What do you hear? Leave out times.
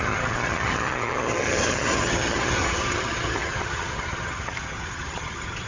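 Motor scooter passing close by.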